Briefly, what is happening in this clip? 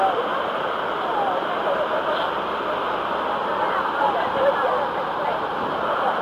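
Niagara Falls: a steady roar of water plunging onto rocks and churning white water at its base, heard up close through the spray. Short shouts and calls from people come through it now and then.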